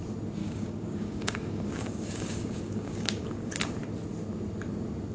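A few small sharp clicks from spoon-feeding a baby: one about one and a half seconds in, one past three seconds, and a quick double click near four seconds, over quiet room tone.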